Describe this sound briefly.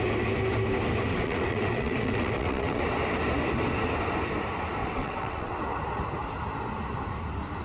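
Electric commuter train, a Tokyo Metro 6000-series EMU, accelerating along the platform.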